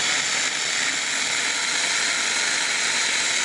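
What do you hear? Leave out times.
Saker mini cordless electric chainsaw with a 4-inch bar cutting through a green log at the limit of its bar, the chain spraying sawdust. It runs steadily and loud, working hard through the wet wood.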